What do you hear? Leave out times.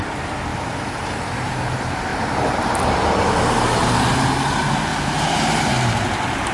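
Cars driving past one after another.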